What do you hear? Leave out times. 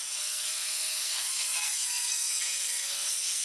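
Angle grinder grinding the sharp burrs off freshly drilled holes in a steel truck frame, cleaning the metal for welding. It runs continuously with its motor whine wavering under load.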